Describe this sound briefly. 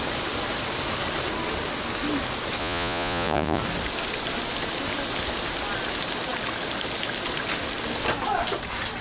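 Dough sizzling steadily in a deep-fryer of hot oil.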